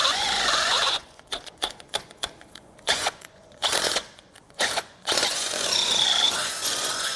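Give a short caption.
Cordless drill with a 3/8-inch bit drilling out mounting holes through the base plate into the vehicle's metal frame. The motor whines up to speed in several runs.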